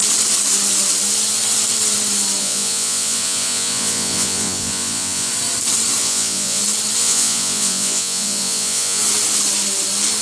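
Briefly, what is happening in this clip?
Scattered clicks and knocks as the bagless upright vacuum's plastic dust canister is handled and emptied.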